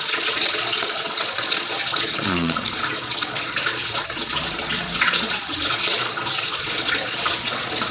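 Flush water running out of a motorcycle cooling system's drain in a steady stream and splashing into a nearly full bucket of water.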